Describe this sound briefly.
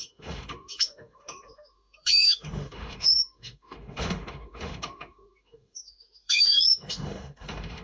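Red siskin in breeding condition giving repeated short, high chirps and calls, a few sweeping downward in pitch. Irregular knocks and flutters run through them as the bird moves about the wooden perches of its cage.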